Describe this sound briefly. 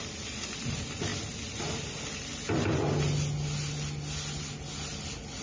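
Fried rice sizzling in a frying pan as it is stir-fried with a wooden spatula.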